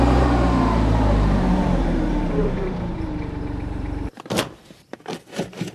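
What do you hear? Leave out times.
Summit TX25 compact tractor engine running.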